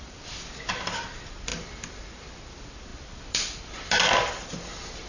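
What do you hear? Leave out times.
Small hard clicks and taps of a little circuit board, wire and small tools being handled on a desk: a few soft ticks.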